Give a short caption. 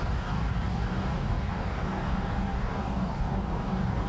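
Steady low rumble of engine and road noise heard from inside a moving road vehicle.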